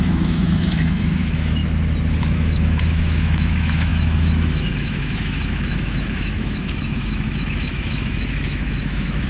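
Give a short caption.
Open-field ambience.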